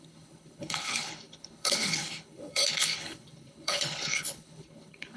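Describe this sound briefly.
Metal spoon stirring pasta salad in a glass bowl.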